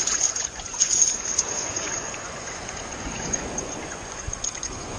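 Steady sloshing of shallow water around a wading person's legs and a metal detector's search coil.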